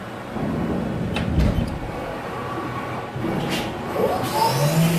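The Haas CNC mill's enclosure door slides shut with a heavy knock about one and a half seconds in. The machine then starts its cycle, with motor whines gliding up and down before settling into a steady hum near the end as the spindle comes up to speed.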